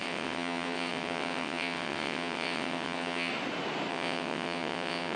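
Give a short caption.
Moscow Metro 81-760/761 'Oka' train running through a tunnel, heard from inside the carriage: a steady running noise of wheels on rails with light, regular clicks.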